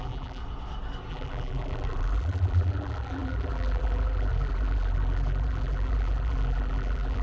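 New Holland 1069 self-propelled bale wagon's engine, heard from the cab: an uneven rumble for about two seconds, then it catches and settles into a steady, low-pitched run.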